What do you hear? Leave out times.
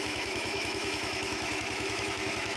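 Small stationary engine running steadily, belt-driving an irrigation water pump.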